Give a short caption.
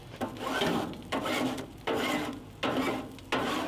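Metal spatula scraping back and forth across a gas grill's flat griddle plate.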